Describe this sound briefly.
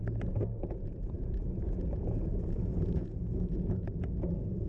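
Cyclocross bike ridden fast over rough off-road ground: a steady low rumble of wind and tyres, with frequent sharp rattles and clicks from the bike.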